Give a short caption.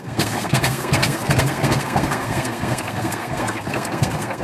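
Engine of a 1926 Rumely M winch tractor running as the tractor drives slowly, with a steady, rhythmic beat.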